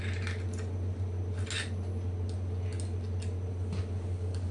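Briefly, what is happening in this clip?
Scattered small clicks and light clinks of hands fitting wired parts into a DIY guitar effects pedal enclosure, over a steady low hum.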